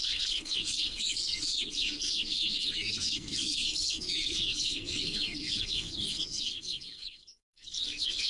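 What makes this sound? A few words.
songbird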